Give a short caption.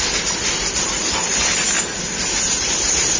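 Long freight train of covered hopper wagons rolling past close by: a steady rumble and clatter of steel wheels on the rails.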